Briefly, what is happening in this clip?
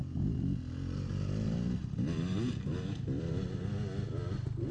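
Dirt bike engines. First one revs up and down as it climbs a steep hill.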